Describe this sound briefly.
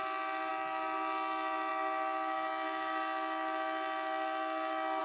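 A run of Indian Railways locomotive horns. First comes the rumble of a passing electric locomotive.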